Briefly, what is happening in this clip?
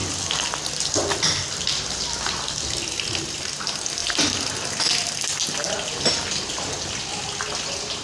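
Steady rain falling, with a dense, irregular crackle of drops hitting wet ground and puddles.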